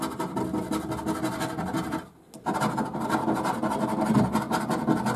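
Rapid scratching of the scratch-off coating on a £5 lottery scratchcard, in quick rubbing strokes. The strokes stop briefly about two seconds in, then carry on.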